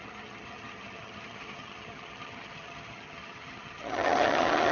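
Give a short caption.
Tractor-driven slurry mixer running steadily with a humming machine note as its arm is lowered into the slurry tank.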